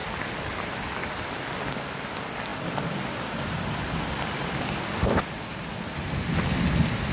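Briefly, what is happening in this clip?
Heavy rain falling as a steady hiss.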